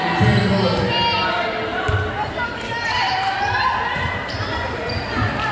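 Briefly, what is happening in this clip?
A volleyball being struck and bouncing on a hardwood gym floor during rallies, amid many voices of players and spectators calling out throughout, in a large gym hall.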